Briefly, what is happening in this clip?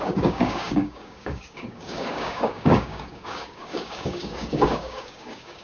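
Moulded cardboard packaging insert and plastic-wrapped parts being lifted out of a box and set down.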